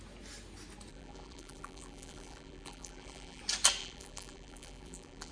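Close-up eating sounds from a man eating chicken wings: scattered small mouth clicks and lip smacks, with one sharp, louder smack about three and a half seconds in as he pulls meat off the bone. A faint steady low hum runs underneath.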